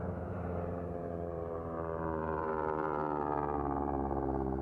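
Propeller-driven airplane flying past low: its engine note swells to a peak about three seconds in, then drops in pitch as it passes and moves away.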